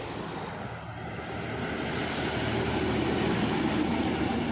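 Diesel engine and tyres of a fully loaded multi-axle goods truck, growing louder as it approaches and passes close by. The sound is loudest about three to four seconds in.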